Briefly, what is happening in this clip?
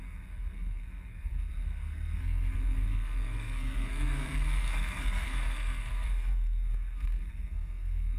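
Audi quattro's turbocharged five-cylinder engine pulling hard on a twisty road.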